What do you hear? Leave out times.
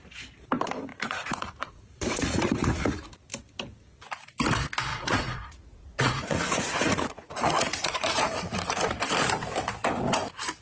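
Skincare packaging being handled at close range: crinkling of plastic sachets and wrap, with irregular taps and clicks of plastic bottles, capsule trays and cardboard boxes.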